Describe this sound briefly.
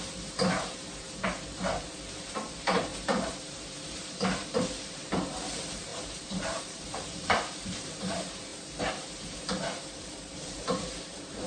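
Green beans and sausage sizzling in a frying pan as they are stirred, with a steady hiss and frequent irregular clinks and scrapes of the utensil against the pan.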